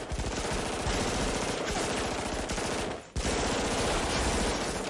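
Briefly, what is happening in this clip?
Rapid automatic gunfire from a film shootout's soundtrack.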